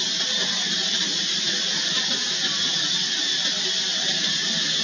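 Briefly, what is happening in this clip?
Steady, high-pitched drone of an insect chorus such as cicadas, holding an even level throughout.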